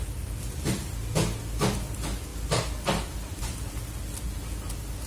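Handling noise of a webcam and its coiled USB cable: a handful of light clicks and rustles as the cable is gathered in the hands, with a sharper click near the end, over a steady low hum.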